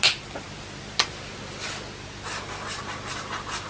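Plastic cap of a Zebra Mildliner marker clicking sharply, with a second fainter click about a second later, then a marker tip faintly scratching across sketchbook paper near the end.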